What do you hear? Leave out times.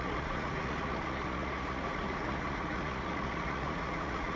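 Heavy-haulage lorry's engine idling steadily, a constant hum with a faint steady whine above it.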